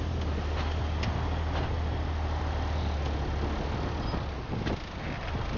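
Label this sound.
truck engine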